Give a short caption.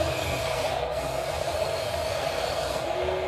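Huina RC crawler excavator's electric motors and gears running as the boom, arm and bucket move through sand: a steady mechanical hum with a whine that shifts up and down in pitch as each movement starts and stops.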